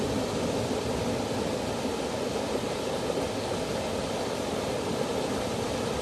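Stream water rushing and churning over a low rocky ledge, a steady, even rush.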